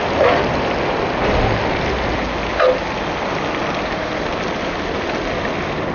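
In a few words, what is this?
cooking pot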